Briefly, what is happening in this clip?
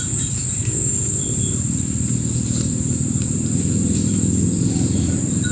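Outdoor insect chorus: a steady high-pitched drone of two continuous tones, over a low steady hum.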